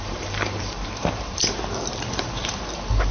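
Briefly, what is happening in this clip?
Close-miked chewing and biting of pan-fried chicken wings, with many short wet mouth clicks and smacks scattered throughout.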